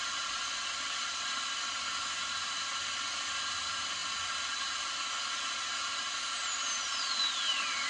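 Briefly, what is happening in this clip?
Hiss and static from a Rycom R1307/GR VLF receiver's speaker while it is tuned across the band, with several steady whining tones underneath.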